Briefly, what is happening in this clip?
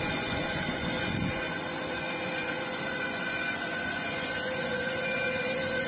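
CNC wheel-repair lathe spinning an alloy wheel, a steady machine hum and whine with several fixed tones.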